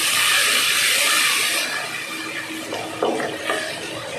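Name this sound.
frying pan sizzle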